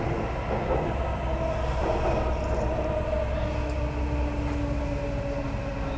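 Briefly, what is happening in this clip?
Delhi Metro train heard from inside the carriage: a steady low rumble with a motor whine that slowly falls in pitch as the train slows into a station.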